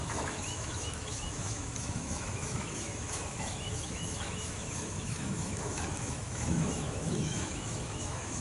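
Horse's hoofbeats on soft sand arena footing, muffled and rhythmic, with a brief louder low noise about six and a half seconds in.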